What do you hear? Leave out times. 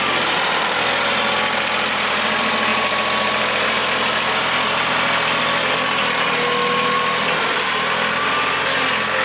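Lahman 30 skid steer's engine running steadily while the machine drives and turns.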